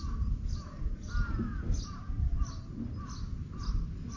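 Birds calling over and over, about two short calls a second, over a low rumble.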